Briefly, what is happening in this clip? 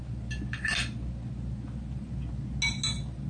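Metal fork and spoon clinking against ceramic plate and bowl while eating, a few separate clinks.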